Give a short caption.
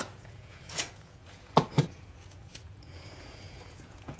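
Fabric medical tape being pulled off its roll and torn.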